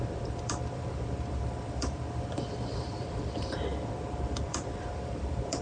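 Four single computer mouse clicks, spaced a second or more apart, over near silence with a faint steady hum.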